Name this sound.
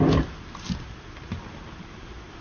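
scratching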